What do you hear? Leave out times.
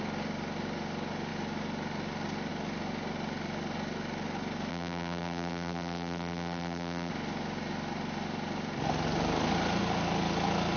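A few faint clicks.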